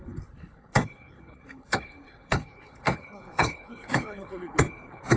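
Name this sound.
knocking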